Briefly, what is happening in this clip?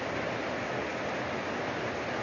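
Steady rain falling on a paved yard, an even hiss of drops splashing on the wet paving.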